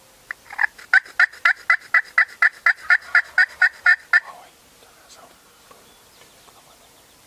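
Turkey yelping: a quick run of about fifteen loud yelps, about four a second, lasting some four seconds, then stopping.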